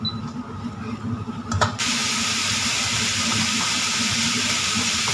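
Sliced pork with ginger and onion frying in a little oil in a wok. A sharp click comes just before a steady sizzle starts abruptly about two seconds in and holds evenly.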